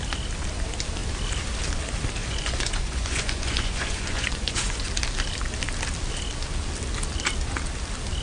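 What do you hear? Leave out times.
Night ambience picked up by a trail camera.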